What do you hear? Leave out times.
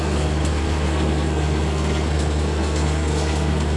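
Diesel locomotive engine idling with a steady, deep hum.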